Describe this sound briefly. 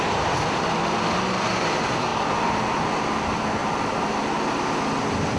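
Fire engine's diesel engine running at low speed as the truck backs slowly into the firehouse bay, over a steady hum of street traffic.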